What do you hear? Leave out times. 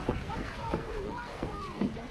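Water rushing and splashing along the hull of a tandem Hobie kayak under way, with wind on the microphone.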